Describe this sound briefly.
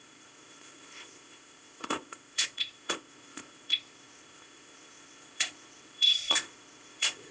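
APC Smart-UPS SUA1500I starting up.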